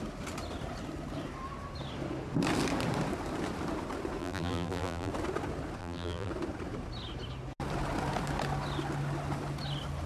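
Pigeons cooing, with short, falling high chirps repeating throughout. A sharp knock about two and a half seconds in is the loudest sound.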